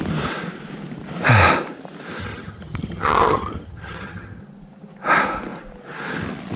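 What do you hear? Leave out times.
A skier breathing hard while skiing powder.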